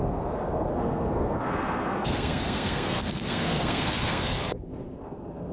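Loud roar of whitewater rapids rushing around a kayak, with wind and spray buffeting the microphone. The hiss changes abruptly about two seconds in and again about four and a half seconds in, turning briefly duller and a little quieter.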